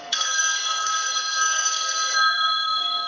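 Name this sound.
telephone bell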